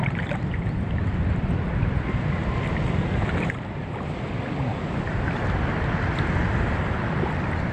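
Sea water sloshing close to the microphone, with wind buffeting it; a steady wash of noise that dips briefly about three and a half seconds in.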